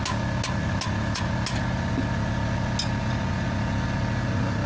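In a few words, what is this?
ratchet wrench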